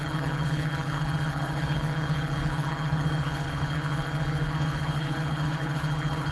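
Quadcopter's electric motors and propellers buzzing steadily as it holds altitude in a hover, heard close up from a camera mounted on the frame: a wavering low hum with a thin steady whine above it.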